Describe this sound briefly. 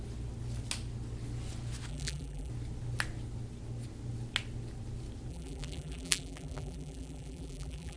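Hands kneading and gripping a man's forearm.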